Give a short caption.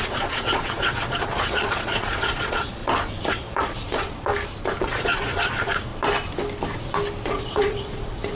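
Wooden spatula scraping and knocking against a nonstick pan while sugar is stirred as it melts into caramel: irregular taps and scrapes.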